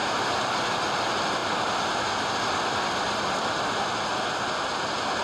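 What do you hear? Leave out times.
Heavy rain pouring down in a thunderstorm, a loud, steady, even hiss.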